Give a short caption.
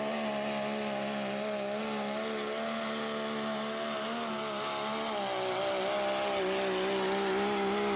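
Diesel pulling truck's engine held at high revs under load through a pull.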